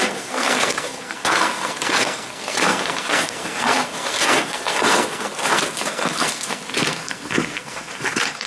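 Footsteps crunching on a gravelly sand trail floor at a steady walking pace, about one and a half steps a second, cutting off suddenly near the end.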